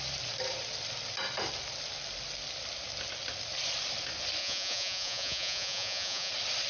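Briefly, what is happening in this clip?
Fried bitter gourd slices and onion-tomato masala sizzling in an aluminium pot as a wooden spoon stirs them.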